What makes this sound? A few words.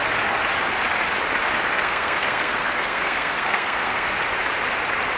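audience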